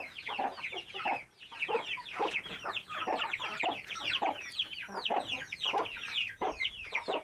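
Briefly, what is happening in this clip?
A brood of chicks peeping nonstop, a dense stream of short, high, falling peeps, with hens clucking among them.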